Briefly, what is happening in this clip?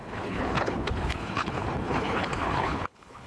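Indistinct voices over hurried footsteps and camera handling noise.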